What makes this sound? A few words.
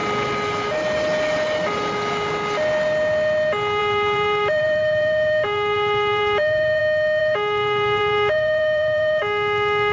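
level crossing alarm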